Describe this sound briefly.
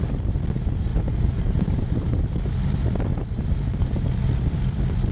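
Twin piston engines of a Cessna 340 running steadily at taxi power, a low rumble mixed with wind buffeting on a tail-mounted camera's microphone, with a faint high whine over it.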